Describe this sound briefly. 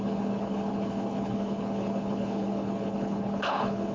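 A steady low electrical hum, with a handful of brief handling sounds from the stenciled tumbler being turned and pressed in gloved hands.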